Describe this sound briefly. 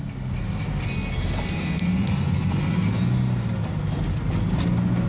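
Nissan 300ZX Turbo's turbocharged V6 revving up and down as the car drifts round on wet pavement, heard from inside the cabin.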